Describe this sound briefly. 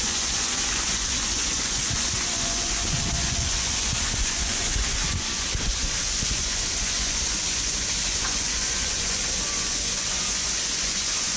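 Water falling in thin streams from the ledge of an artificial rock grotto into the pool below, a steady rushing hiss.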